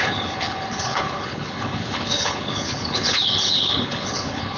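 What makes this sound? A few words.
digging tool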